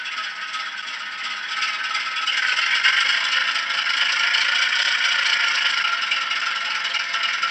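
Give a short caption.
Hornby HM7000 decoder playing a recorded Class 08 diesel shunter engine through a small model locomotive speaker, a rattly, clattery engine note with no deep bass.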